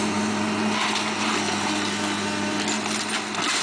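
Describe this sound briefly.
Hydraulic excavator's diesel engine running low.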